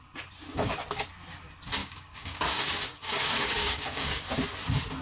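Clear plastic bag crinkling and rustling, with scrapes against the cardboard box, as a plastic-wrapped pan is pulled out of it. The rustling comes in irregular bursts and is loudest a little past the middle.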